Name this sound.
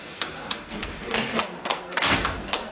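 clapping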